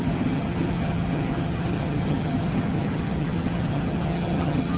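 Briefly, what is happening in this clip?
Steady cabin roar of a Boeing 757-200 descending on approach, heard from inside the cabin beside the wing, with the thin high whine of its Rolls-Royce RB211 turbofan engine drifting slightly in pitch over the low rumble.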